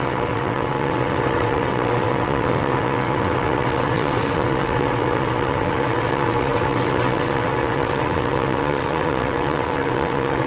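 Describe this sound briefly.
Metal lathe running, a steady mechanical hum with several held tones from its motor and gearing.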